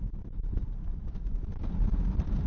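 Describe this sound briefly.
Wind buffeting the microphone of a camera on a moving vehicle: a loud, uneven low rumble with scattered knocks over road noise.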